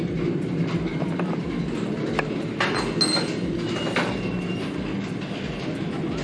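Two-post car lift lowering a car: a steady mechanical hum with scattered sharp clicks and clanks.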